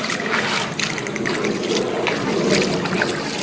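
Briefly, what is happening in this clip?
Pool water lapping and splashing as bottlenose dolphins swim and surface at the edge, with scattered short splashes.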